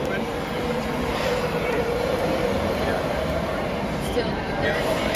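Handheld gas torch burning with a steady rushing noise while its flame heats a glass bulb on a blowpipe, with voices in the background.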